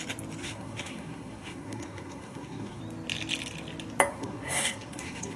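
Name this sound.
spoon and strainer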